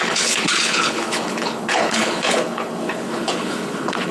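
Scattered light clicks and brief rustles of handling, with a few quick sharp ticks near the end.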